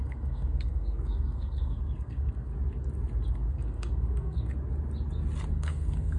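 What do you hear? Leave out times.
Cats eating canned cat food from a bowl and a plate, making small wet chewing and clicking sounds over a steady low background rumble.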